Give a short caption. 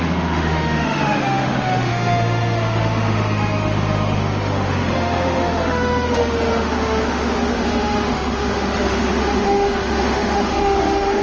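Engine of an old Clark forklift with a propane tank, running close by as the forklift is driven.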